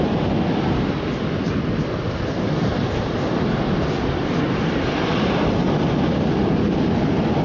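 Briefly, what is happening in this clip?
Wind buffeting the microphone over surf washing up the beach, a steady rushing noise throughout.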